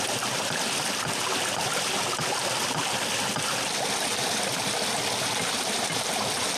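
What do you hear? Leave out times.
A stream running steadily, with a knife chopping a carrot on a wooden board.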